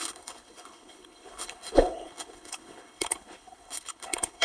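Close-miked eating by hand: scattered wet mouth clicks and chewing on a mouthful of rice, with one dull thump about halfway through. Near the end a sharp metallic clang rings out and keeps ringing.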